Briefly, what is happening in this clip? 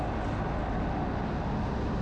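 Car driving along a winding road.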